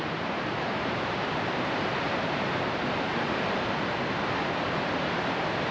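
Steady, even rushing of Upper Whitewater Falls, a high cascading waterfall heard from across the gorge.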